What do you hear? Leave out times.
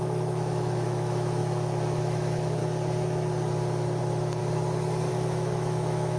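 CFM Streak Shadow light aircraft's engine running at a steady cruise setting, heard from inside the cockpit, with an even hiss over it and no change in pitch or level.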